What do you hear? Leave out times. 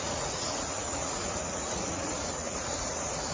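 A steady, unbroken high-pitched drone of insects singing outdoors, over a constant low hiss.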